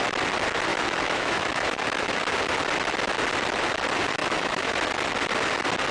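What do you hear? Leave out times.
Hanuman ultralight in flight: steady engine and propeller noise mixed with rough wind rush on the microphone.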